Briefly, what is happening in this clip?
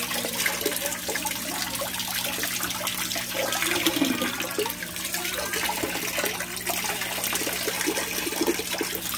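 Water pouring steadily from the outlet pipe of a DIY oyster-shell filter, splashing into a koi pond.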